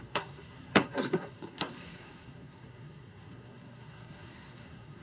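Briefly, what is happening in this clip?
Pearls and beads sewn on a heavy overskirt clicking and clinking against each other as the skirt is handled and fastened at the waist. There are a few scattered clicks.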